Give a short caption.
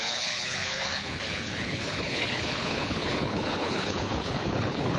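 Auto rickshaw engine running as the rickshaw is driven.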